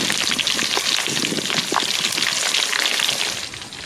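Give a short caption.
Pork legs deep-frying in hot oil in a wide metal pan: a dense sizzle with many sharp pops and crackles.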